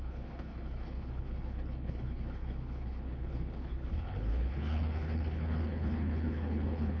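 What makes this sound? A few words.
backhoe engine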